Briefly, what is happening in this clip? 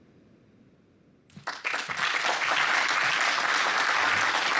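A brief hush.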